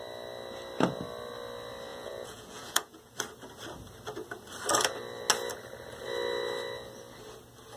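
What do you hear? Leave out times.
Steady buzz of several stacked tones from a 1966 Admiral PK1369 vacuum-tube TV fed a test pattern by a Heathkit signal generator. The buzz changes pitch and cuts out several times, with a few sharp clicks, as the pattern changes from crosshatch to bars.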